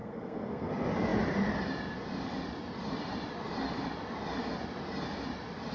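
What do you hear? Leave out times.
Railjet express passenger train passing through at speed.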